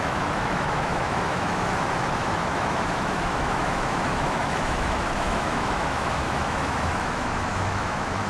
rence people mover station, downtown detroit
MI, USA